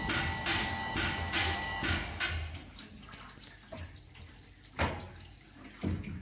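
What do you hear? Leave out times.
Cylinder honing machine running, its hone stroking up and down in an oil-flooded engine bore with a steady rhythmic beat.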